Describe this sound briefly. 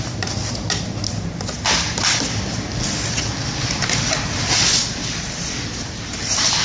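Metal putty knife scraping and clicking as reinforcing mesh is worked down into wet roof sealant, in irregular strokes with a few sharper clicks.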